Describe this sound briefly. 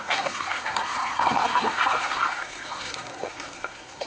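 Water splashing and draining at a floor drain.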